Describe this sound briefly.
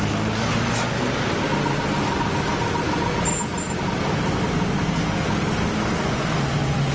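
Heavy diesel cargo truck engines labouring up a steep hairpin climb.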